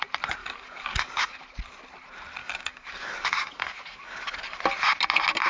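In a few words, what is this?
waves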